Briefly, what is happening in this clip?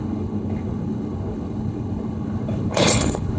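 Lithium pouch cells being handled over a stack of cells: a few faint clicks.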